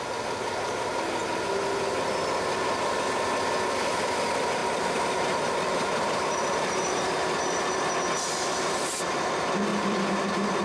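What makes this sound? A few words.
diesel locomotive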